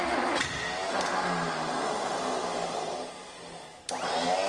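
Mercruiser 302 V8 marine engine on a stand being cranked and firing, running unevenly for about three seconds before sagging away, then cranked again with a sudden start about four seconds in.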